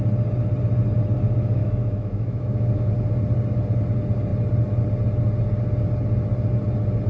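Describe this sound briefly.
An engine running steadily at idle: an unbroken low hum with a constant higher tone above it, hardly changing throughout.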